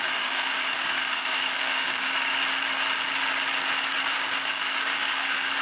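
Brentwood mini food processor running steadily, its blade chopping boiled chicken breast and a raw egg into a smooth batter: a loud, even motor whir with a constant low hum.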